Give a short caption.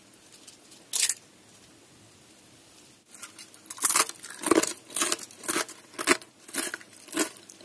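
Crisp fried peanut crackers (rempeyek) crackling and snapping as pieces are handled by hand. A few single snaps come first.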